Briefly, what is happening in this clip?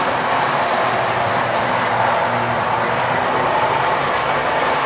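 O-gauge toy train, a diesel locomotive pulling a string of freight cars, running steadily around three-rail track: a continuous, even whir and rumble of the motor and wheels on the rails.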